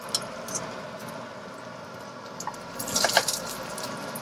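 Millet patties sizzling in hot oil in a frying pan, a steady quiet frying hiss. A metal spoon clinks and scrapes in the steel pot a few times, most clearly about three seconds in, while scooping out more mixture.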